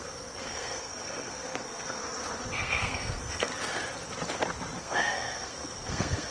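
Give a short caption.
Honeybees buzzing steadily around an open hive, with a few sharp clicks and knocks from the wooden frames being handled.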